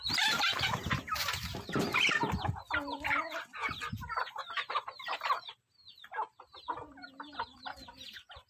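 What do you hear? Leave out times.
A flock of free-range chickens clucking and peeping while foraging, with many short calls throughout.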